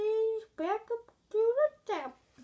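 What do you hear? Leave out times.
A young girl's voice making wordless vocal sounds.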